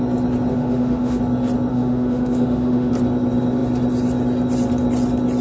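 A steady low electrical hum holds at one pitch throughout, with a few faint light ticks from the hands shaping the dough.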